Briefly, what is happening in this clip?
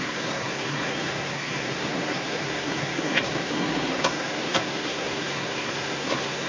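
Semi-truck diesel engine idling steadily, with a few scattered light metallic clicks and knocks.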